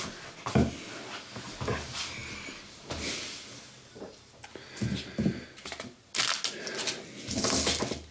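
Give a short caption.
Plastic seed trays and their clear lids being handled and set down in a larger plastic tray: a run of light clicks, knocks and plastic rustling.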